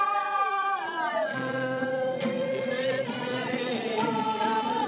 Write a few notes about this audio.
giornata in piazza DIVERSAMENTE 10 OTTOBRE